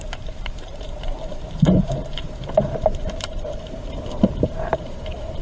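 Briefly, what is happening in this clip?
Underwater sound picked up by a camera in its housing: a low, muffled rumble of water movement with scattered clicks and a few sharper knocks.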